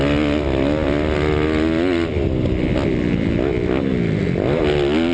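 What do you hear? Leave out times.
Pit bike engine revving hard, its pitch climbing and falling back over and over as the rider accelerates, shifts and eases off around a dirt motocross track, heard close up from a helmet-mounted camera.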